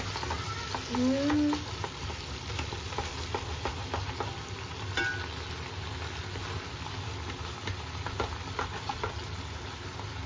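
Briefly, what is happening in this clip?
Meaty bones and tomato paste sizzling in a metal pot while a spatula stirs and scrapes them.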